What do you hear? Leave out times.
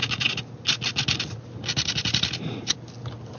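Silverpoint stylus in a wooden holder scratching faintly across tinted prepared paper in short spells of quick strokes, with brief pauses between them.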